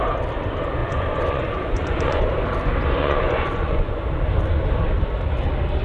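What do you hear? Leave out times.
Airbus A320neo jet engines on approach, touchdown and landing rollout: a steady jet rumble with faint humming tones running through it.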